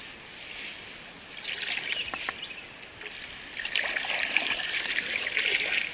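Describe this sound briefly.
Kayak paddle strokes.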